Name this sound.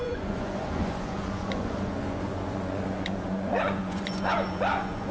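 ambient noise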